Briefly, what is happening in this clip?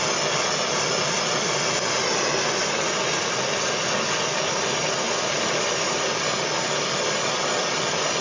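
Handheld gas blowtorch burning steadily.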